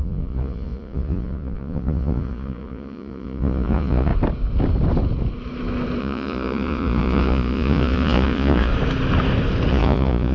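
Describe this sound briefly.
Wind rumbling on the microphone while a Jeep Grand Cherokee drives past on a dirt track.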